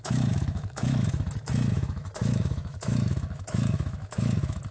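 Stihl MS 250 two-stroke chainsaw's recoil starter cord yanked about eight times in quick succession, the engine turning over with a rising-and-falling whirr on each pull but never catching, stopping near the end. The choke lever sits at full choke on a warm engine, so the repeated pulls are flooding it.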